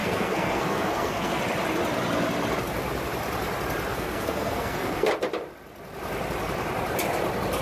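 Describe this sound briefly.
Busy street traffic and engine noise.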